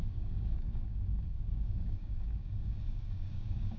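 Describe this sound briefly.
Renault Clio driving along a rough dirt track, heard from a camera on its bonnet: a steady heavy low rumble of engine, tyres and wind on the microphone.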